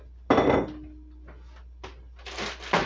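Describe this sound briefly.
Kitchen handling sounds: a few light knocks of a glass bowl and dishes on a wooden table.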